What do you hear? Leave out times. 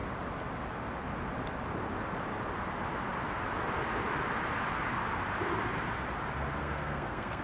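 Steady noise of road traffic on the elevated I-95 highway overhead.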